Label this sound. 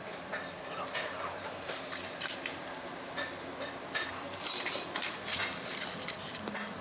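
toy cars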